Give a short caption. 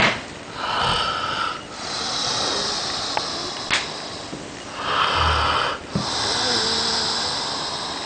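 A man snoring in his sleep.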